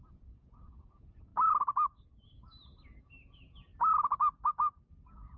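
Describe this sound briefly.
Zebra dove (perkutut) cooing in clear, sharp phrases of the 'jontrot' type, the call used to lure male zebra doves.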